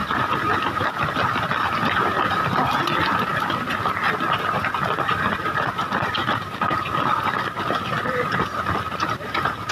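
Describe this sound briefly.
Footsteps of many marathon runners on the road surface, a dense irregular run of light footfalls, with a steady high tone underneath.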